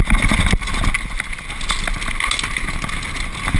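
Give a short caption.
Xprezo Furax downhill mountain bike descending a rough trail, heard from a helmet-mounted camera: rushing wind on the microphone and a constant clatter of knocks and rattles as the bike hits rocks and roots.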